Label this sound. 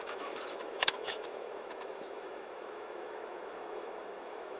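ambience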